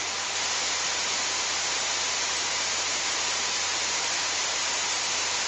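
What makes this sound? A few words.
radio static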